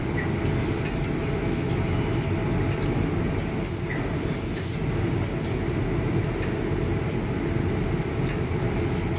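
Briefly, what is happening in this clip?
Heliot Socksteam-MIDI sock boarding and steaming machine running steadily: a dense low mechanical rumble.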